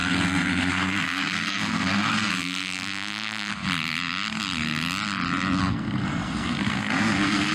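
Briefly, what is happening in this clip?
Motocross dirt bikes racing on a dirt track, their engines revving up and down as the riders work the throttle through the turns, with more than one bike heard at once.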